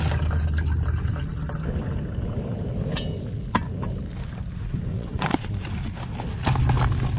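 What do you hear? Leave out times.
Water poured from a stainless steel flask into an aluminium mess tin.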